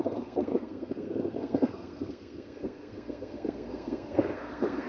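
Car driving along a road: steady engine and road noise with frequent irregular small knocks and rattles, and wind on the microphone.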